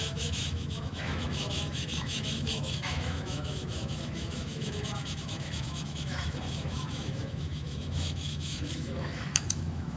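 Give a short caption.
Graphite pencil shading on paper.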